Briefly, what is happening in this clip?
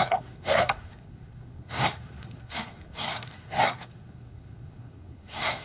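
Zoo birds calling in three spells: first scattered sharp clicks and short calls.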